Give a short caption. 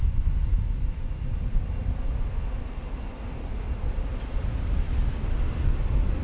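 Wind buffeting the microphone, heavy and low, over the distant rumble of an Aer Lingus Airbus A321neo's jet engines at takeoff power as it rolls down the runway.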